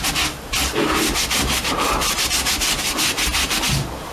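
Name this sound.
rubbing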